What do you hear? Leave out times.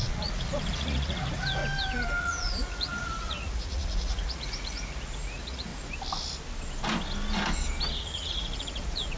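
Outdoor ambience: small birds chirping over and over above a low steady rumble.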